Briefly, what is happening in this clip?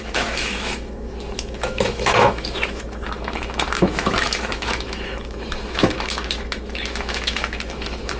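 Kitchen handling sounds: a plastic vacuum bag crinkling, and metal tongs clinking against a glass bowl as a cooked tri-tip is lifted out onto a cast-iron griddle.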